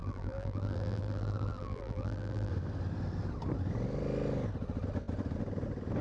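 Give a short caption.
Honda Africa Twin's parallel-twin engine heard from the rider's seat, pulling away on a dirt track. The revs rise and fall several times.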